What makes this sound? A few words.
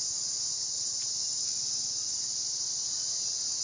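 insects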